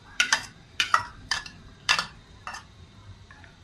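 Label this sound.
ladle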